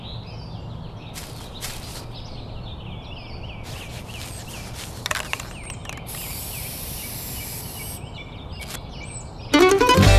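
Small birds chirping over quiet outdoor ambience, with a spray paint can hissing for a second or two around the middle. About nine and a half seconds in, a bluegrass band starts playing suddenly, with banjo, mandolin, guitar and upright bass.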